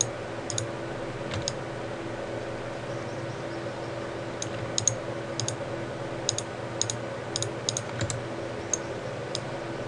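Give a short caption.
Scattered, irregular computer mouse clicks and keyboard key presses over a steady low hum.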